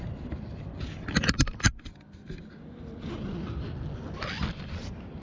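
Zipper on a double-zip tent door being tugged, its inner zip not closing: a cluster of short quick pulls about one and a half seconds in and a longer pull rising in pitch around four and a half seconds in.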